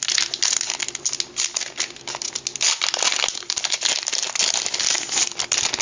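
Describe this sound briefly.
Foil wrapper of a Yu-Gi-Oh! trading card booster pack being torn open and crinkled by hand.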